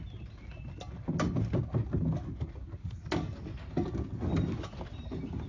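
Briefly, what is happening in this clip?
Golden retriever puppies scrambling on a wooden deck, with repeated sharp clanks and knocks of a small metal bucket being carried, dragged and bumped by a puppy.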